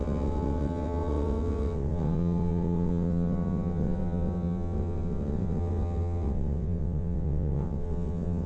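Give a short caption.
Mazda Miata race car's four-cylinder engine heard from inside the stripped cabin at full throttle on track, revs climbing steadily.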